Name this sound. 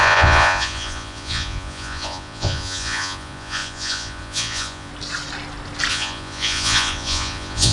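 cooking pot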